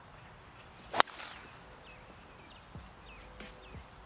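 Golf driver swung and striking a ball off the tee about a second in: a brief rising whoosh ending in one sharp, loud crack at impact.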